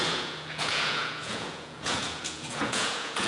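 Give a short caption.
Footsteps on a hardwood floor in an empty room.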